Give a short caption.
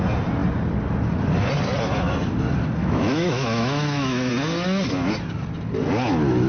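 Hill-climb racing motorcycle engine revving hard, its pitch swinging up and down again and again as the throttle is worked.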